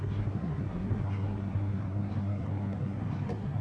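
Steady low background hum with a few faint light clicks.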